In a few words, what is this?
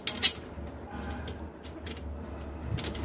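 metal tools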